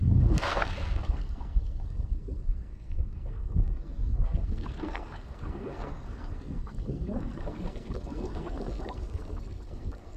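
Water splashing and sloshing around people wading, with a louder splash about half a second in and irregular small splashes after it.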